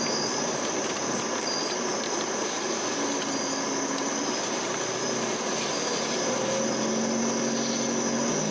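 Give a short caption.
Steady night chorus of crickets and other insects, a continuous high trill with short repeated chirps, over the low road and engine noise of a slowly moving car.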